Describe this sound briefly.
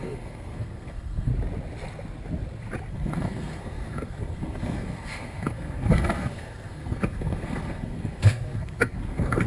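Small open-bow boat under way through chop: water rushing and slapping against the bow hull, with wind buffeting the microphone. Irregular slaps and splashes throughout.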